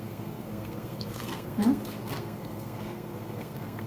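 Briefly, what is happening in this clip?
Close-up eating of crispy breaded fried mozzarella sticks: scattered crunches and chewing, over a steady low hum.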